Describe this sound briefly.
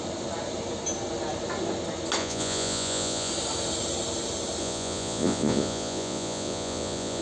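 Steady hiss and hum of TIG welding equipment.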